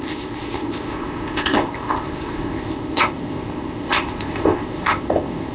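A handful of short, sharp metal clicks and taps, about five spread over a few seconds, from hand tools working on the engine while the cylinder head is being pulled off.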